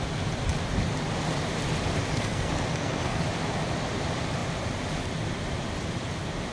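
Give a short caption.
Hurricane-force wind with wind-driven rain, the gusts buffeting the microphone with a low rumble.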